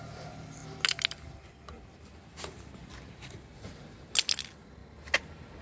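Sharp clicks and taps of handling at a car door's edge, in small clusters about a second in and again near the end, as the plastic cover cap over a VW Golf door's emergency key lock is pried out.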